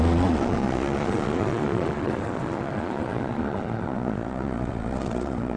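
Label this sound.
vehicle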